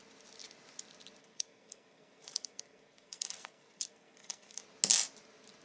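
Small metal clicks and taps as a lock pick and a Euro thumb-turn lock cylinder are handled. The clicks are scattered and light, bunch together a little before three and a half seconds in, and a sharper click comes about five seconds in.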